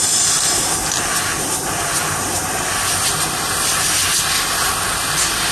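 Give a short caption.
Airbrush hissing as it sprays candy paint onto a lure.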